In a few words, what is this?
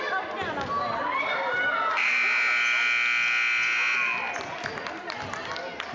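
buzzer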